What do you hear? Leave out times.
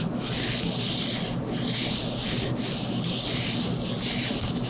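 Salt being rubbed into a raw salmon steak by a hand in a black plastic glove.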